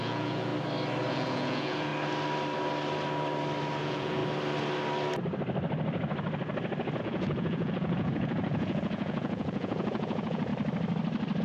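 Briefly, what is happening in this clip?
An outboard motor on a military boat runs at speed.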